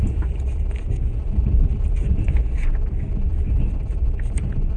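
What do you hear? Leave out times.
Moving passenger train heard from inside the carriage: a steady low rumble of wheels on the rails, with scattered clicks, rattles and brief high squeaks.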